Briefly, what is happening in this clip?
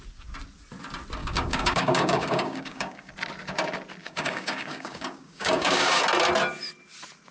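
Empty metal wheelbarrow rattling and clattering as it is pushed over bumpy ground.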